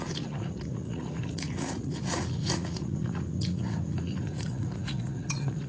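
A person slurping up instant ramen noodles from a fork and chewing them, with many short irregular wet smacks and slurps. A steady low hum runs underneath.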